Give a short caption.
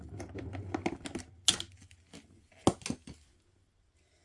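A screwdriver working against a hard plastic toy, with several sharp plastic clicks and scraping mixed with brief rustling.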